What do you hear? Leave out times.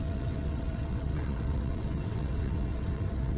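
Steady low background rumble of running machinery.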